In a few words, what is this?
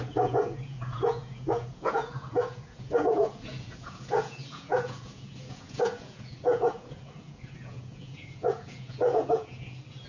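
dog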